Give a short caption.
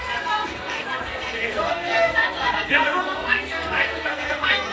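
Overlapping chatter of many people talking at once, with no single voice clear.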